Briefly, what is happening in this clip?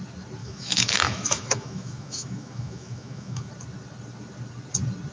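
A picture-book page being turned.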